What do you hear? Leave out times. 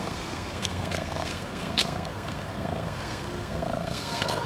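A stray cat purring while its head is stroked, in soft repeated pulses.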